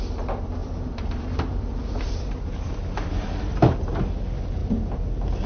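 A few light knocks and taps of hands and objects on a sheet-metal workbench, the sharpest about three and a half seconds in, over a steady low hum.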